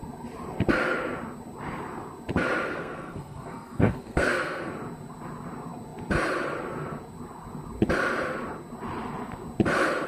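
Breathing in and out through a GP-5 Soviet rubber gas mask, about one breath every two seconds, each breath starting with a sharp click.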